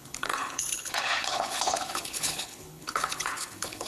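Garlic cloves and apple pieces dropped by hand into an aluminum baking sheet full of sliced citrus, onion and carrots: irregular soft knocks and clatters of produce against produce and the metal pan.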